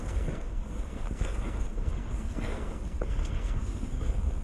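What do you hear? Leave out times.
Downhill mountain bike descending a wet dirt singletrack at speed: steady wind buffeting on the microphone over tyre rumble.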